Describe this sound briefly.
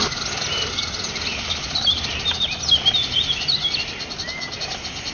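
Live-steam garden-railway locomotive chuffing in a quick, even beat as it hauls its wagons.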